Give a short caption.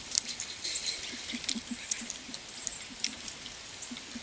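Irregular light clicks and taps.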